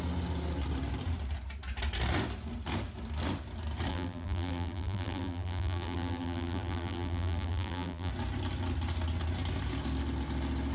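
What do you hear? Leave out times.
383 cubic-inch Chevy small-block V8 (bored .030 over, 11:1 compression, Demon 750 CFM carburettor) running on an engine stand through unmuffled headers.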